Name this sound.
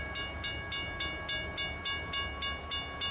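crossing bell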